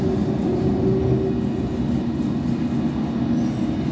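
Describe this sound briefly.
Steady running rumble of a moving suburban electric train heard from inside the carriage, wheels rolling on the track.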